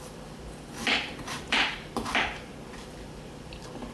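A kitchen knife cutting a raw potato into cubes on a wooden cutting board, making a few sharp knocks as the blade meets the board.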